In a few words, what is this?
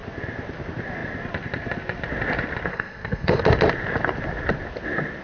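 paintball marker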